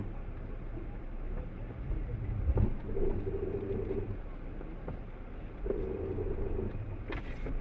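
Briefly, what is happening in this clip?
Jeep engine running at low revs in first gear, heard from inside the cabin as it creeps down a rough track, with a few knocks from the body and suspension over the ruts.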